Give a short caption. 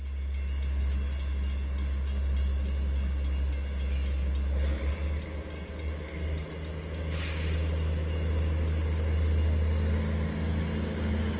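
Sperry Rail Service rail-testing car SRS128 on the move: a horn blast cuts off just as the clip begins.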